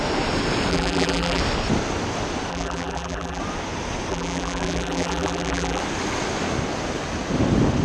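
Small waves breaking and washing over the shallows at the water's edge, with wind noise on the microphone. The low rumble gets louder and rougher near the end.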